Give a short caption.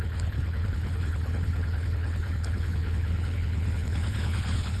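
1981 Honda CB750C's air-cooled inline-four engine idling as it warms up after a cold start.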